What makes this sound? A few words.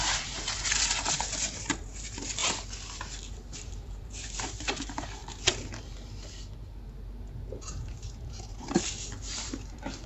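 tissue paper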